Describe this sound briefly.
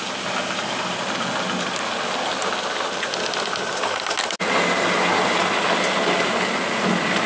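OO gauge model train running over the layout's track: a steady rushing with scattered clicks from the wheels on the rails, growing gradually louder.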